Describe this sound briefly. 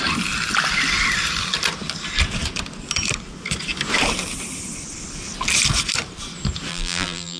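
Sounds of a kayak on the water: short patches of splashing water and scattered clicks and knocks against the hull.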